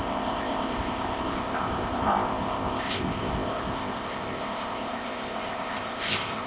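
Steady machine hum with several steady tones, and a couple of faint ticks.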